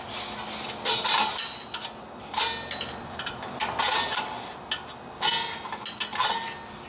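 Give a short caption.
Flat screwdriver working the star-wheel adjuster of a drum-in-hat parking brake shoe to back it off: irregular metallic clicks, knocks and scrapes, some with a short ring.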